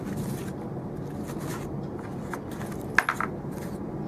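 A hand handling the barrel-bushing wrench in a foam-lined plastic pistol case, over a steady low room hum. A sharp click comes about three seconds in, followed by a couple of lighter taps.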